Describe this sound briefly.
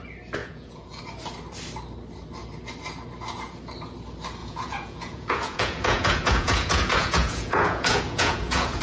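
Chef's knife chopping bell peppers on a plastic cutting board.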